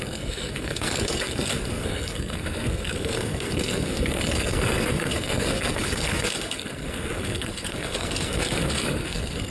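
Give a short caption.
Wind rushing over a helmet-mounted GoPro's microphone as a 2010 Cove Shocker downhill mountain bike descends a rough gravel and dirt trail, tyres crunching and the bike rattling with many small clicks and knocks over the bumps.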